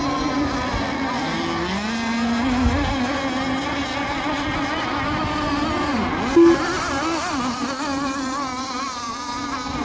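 Several radio-controlled racing boats running on the course: a buzzing, whining engine drone whose pitch rises and falls as the boats speed up, slow and pass. A short, loud blip of a tone about six and a half seconds in.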